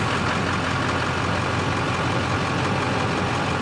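Vehicle engine idling steadily, starting to fade out near the end.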